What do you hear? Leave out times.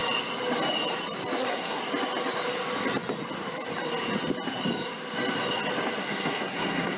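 Container wagons of a Pacific National intermodal freight train rolling past close by, wheels squealing in several steady high tones and clacking over the rail joints.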